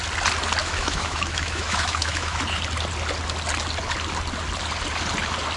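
Shallow sea water trickling and lapping among rocks, a steady wash of noise with scattered small ticks and a steady low rumble underneath.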